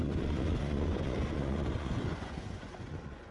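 Tractor engine running, heard with wind buffeting the microphone; the rumble swells in the first half and eases off toward the end.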